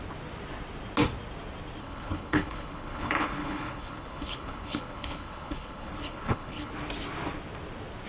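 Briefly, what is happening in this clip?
A paintbrush working dark wash onto watercolour paper and tapping among the paints: soft brush scrubbing and small scattered ticks.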